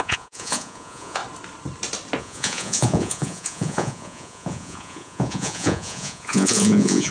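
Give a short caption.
Scattered small clicks and rustles as a strip of 35mm film is handled and threaded into the gate of a c.1900 Robert W. Paul 'Century' projector mechanism.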